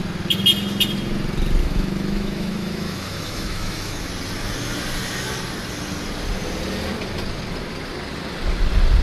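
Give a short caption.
Street traffic at an intersection.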